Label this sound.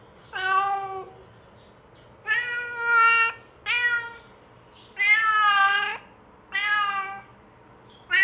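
cat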